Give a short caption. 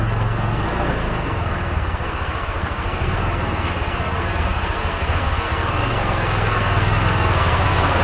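Motorcycle engine running at low speed in a steady low note while the bike fords a rocky stream, with rushing, splashing water over it.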